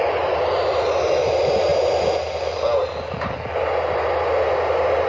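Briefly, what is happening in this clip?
Lashup of CN six-axle diesel-electric freight locomotives (SD75I, Dash 9-44CW and SD50F units) passing at track speed, a steady engine and wheel noise.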